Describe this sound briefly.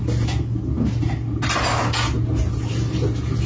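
Scattered knocks and clicks of kitchen dishes and utensils.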